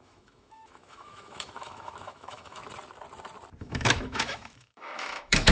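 Wooden chopsticks stirring sticky natto in its foam tray, a quick run of fine scraping clicks. In the last two seconds come a few much louder bursts of noise, the loudest about five and a half seconds in.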